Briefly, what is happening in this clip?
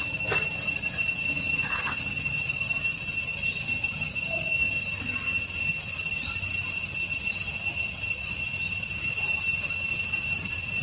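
A chorus of insects shrilling steadily, a high-pitched drone at several fixed pitches that never lets up.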